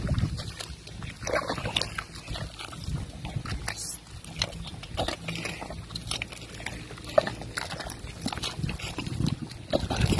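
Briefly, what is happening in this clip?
Water buffalo wading through deep mud in a flooded rice paddy, its legs sloshing and squelching in mud and water at an irregular pace.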